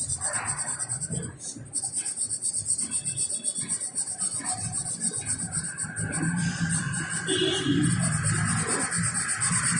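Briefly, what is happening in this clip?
Pencil shading on notebook paper: rapid back-and-forth strokes rubbing the lead across the page.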